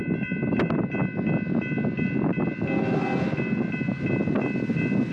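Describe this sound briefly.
A train rolling past with its wheels knocking repeatedly over rail joints, under a steady high-pitched ringing tone.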